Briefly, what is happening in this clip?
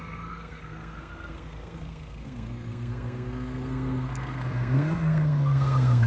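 A BMW E46 3 Series Compact drifting in circles, its engine revving up and down over and over with tyres squealing and skidding.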